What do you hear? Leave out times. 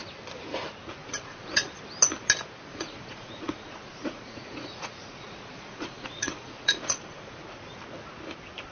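Thin metal chopsticks clicking and tapping against a clear food container as seasoned greens are picked out, in scattered faint clicks, with quiet chewing between them.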